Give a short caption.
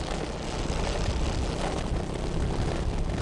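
Steady wind rush over the microphone of a camera moving at speed, with a constant low engine hum and tyre noise on concrete road underneath.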